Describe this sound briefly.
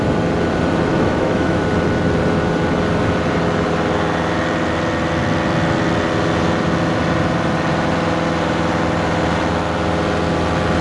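Paramotor engine and propeller running steadily in flight, close to the microphone.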